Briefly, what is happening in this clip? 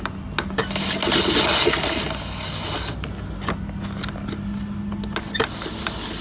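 Cirrus canister vacuum's cord-rewind reel pulling its power cord back in while the rewind button is held down: the cord scrapes and the reel clicks and rattles on and off.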